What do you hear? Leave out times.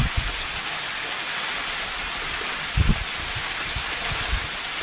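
A 72-metre, three-tiered waterfall, its water falling with a steady, even rush.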